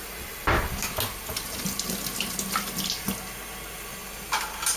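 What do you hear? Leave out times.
Kitchen tap running into a stainless steel sink while plastic syringes and measuring cups are rinsed under it, with repeated sharp clicks and knocks of the plastic items being handled.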